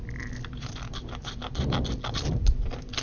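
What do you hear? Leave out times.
Hands squeezing and handling a squishy mesh toy ball: crackling and scraping with a quick string of sharp clicks.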